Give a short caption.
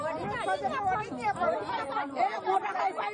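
Several women talking over one another in an outdoor crowd, a continuous stream of overlapping voices.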